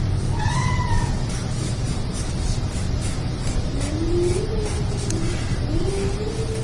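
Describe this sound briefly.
Pencil drawing strokes on paper, with a few soft pitched sounds that glide up and down.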